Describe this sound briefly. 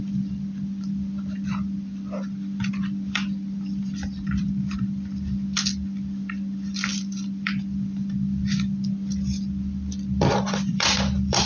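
Stacks of paper cards being flicked through, tapped and slotted into a plastic desk organiser: scattered light taps and rustles.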